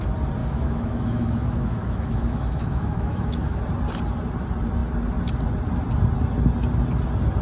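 Steady low rumble of nearby road traffic, with a few faint clicks of plastic cutlery against a plastic takeout container as a salad is eaten.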